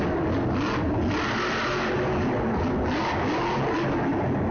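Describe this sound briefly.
Monster truck's supercharged V8 revving hard, its pitch rising and falling again and again as the truck drives and wheelies over the dirt. Very loud throughout.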